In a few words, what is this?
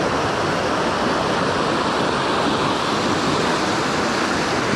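stream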